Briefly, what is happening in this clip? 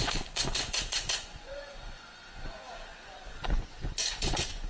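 Airsoft guns firing.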